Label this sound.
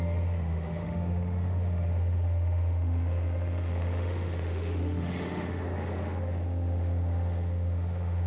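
tank engine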